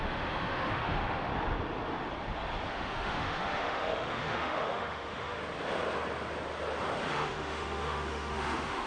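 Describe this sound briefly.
Airliner engines running at power as a plane passes close by, a steady loud rush of noise, with wind gusting on the microphone.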